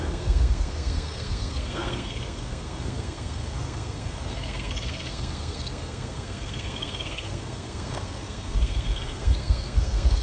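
A small songbird singing faint, short trilled phrases, about one a second, alternating between a lower and a higher trill, some of the higher ones opening with a quick rising note. Under it runs a low steady rumble, with soft thumps in the last few seconds.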